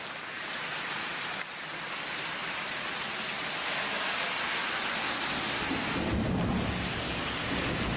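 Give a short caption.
Heavy rain pouring steadily.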